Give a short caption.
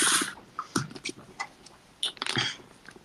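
Scattered clicks and rustles of a hand-held phone being moved close to its microphone.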